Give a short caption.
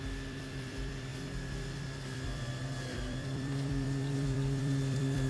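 Electric push mower running as it cuts grass, a steady hum.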